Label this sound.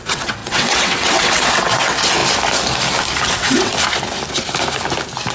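backpack fabric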